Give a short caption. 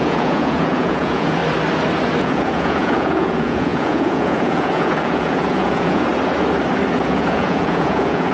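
Steady rushing noise of wind and churning sea along a ship's side during underway replenishment, with gusty wind buffeting the microphone.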